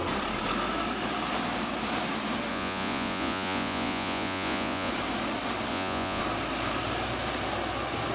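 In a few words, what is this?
reversing alarm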